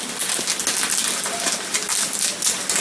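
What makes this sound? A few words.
cloth pouch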